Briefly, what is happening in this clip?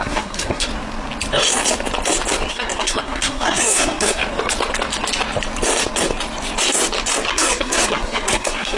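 Close-miked eating sounds: a person chewing and slurping skewered food in sauce, with dense, irregular wet smacks and clicks.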